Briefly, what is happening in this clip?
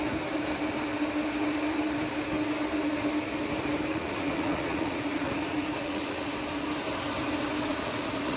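Steady drone of a river ferry's engine heard on board, a constant low hum that does not change.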